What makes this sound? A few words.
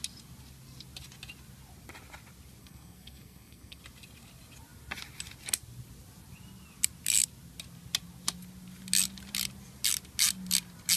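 ratchet wrench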